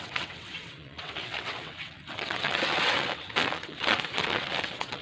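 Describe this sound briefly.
Hands scooping a dry sawdust-and-manure potting mix into a plastic polybag.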